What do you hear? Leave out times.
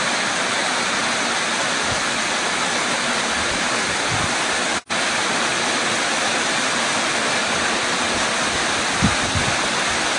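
Waterfall pouring into a rock plunge pool: a steady, even rushing of falling water.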